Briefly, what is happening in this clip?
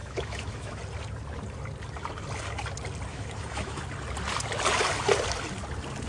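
Waterfront marina ambience.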